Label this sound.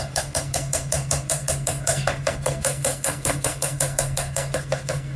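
flour sieve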